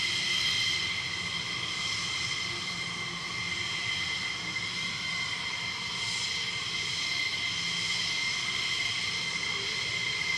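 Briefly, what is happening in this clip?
F-16 fighter jet engine idling on the ground.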